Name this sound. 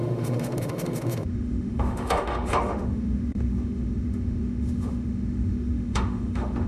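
metal bracket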